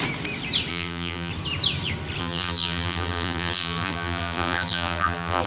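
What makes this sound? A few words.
bird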